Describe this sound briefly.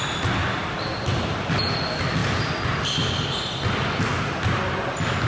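Basketball being dribbled on a hardwood gym floor, repeated bounces, with short high sneaker squeaks from players moving on the court.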